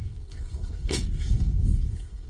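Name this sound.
knocking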